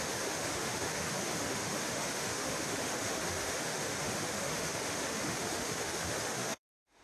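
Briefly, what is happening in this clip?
Fast-flowing rocky stream, white water rushing over stones in a loud, steady rush.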